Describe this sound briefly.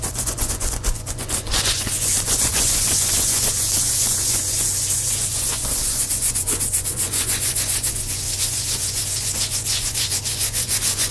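Bare hands rubbing together close to the microphone: a continuous dry swishing hiss of skin on skin that swells and eases with the strokes.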